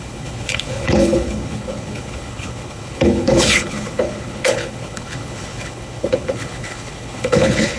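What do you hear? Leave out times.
Paper and card being handled on a cutting mat: a few soft taps, knocks and rustles as pieces are picked up, laid down and pressed flat, with quiet gaps between them.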